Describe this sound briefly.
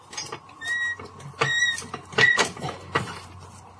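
Clunks and knocks of a coilover strut being moved into place against the suspension and strut tower.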